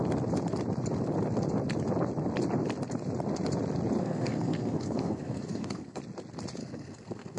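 Tyres rolling over loose gravel and dirt: a dense crackle of small stones with many sharp clicks, easing off over the last couple of seconds.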